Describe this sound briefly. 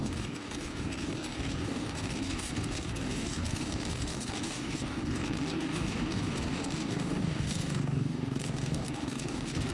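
Engine of the vehicle carrying the camera running steadily while it travels along the road, under a constant rush of wind on the microphone.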